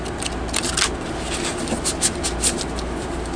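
A deck of Starseed Oracle cards being shuffled by hand: a string of sharp card clicks and snaps, the loudest about half a second in, thinning out toward the end.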